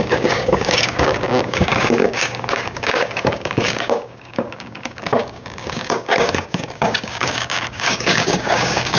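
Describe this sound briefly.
A thin clear plastic packaging box and its card insert crinkling and crackling as they are handled and pried open by hand, with many irregular sharp clicks and rustles.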